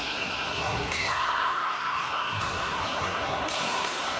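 Badminton rackets striking a shuttlecock during a doubles rally, sharp cracks twice, about two and a half seconds apart, each ringing on in a large echoing hall, over steady background voices and court noise.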